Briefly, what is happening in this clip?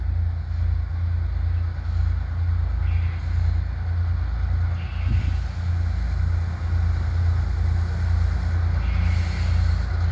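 Steady low diesel rumble of two ALCO RSD-16 locomotives approaching at the head of a freight train, growing slightly louder.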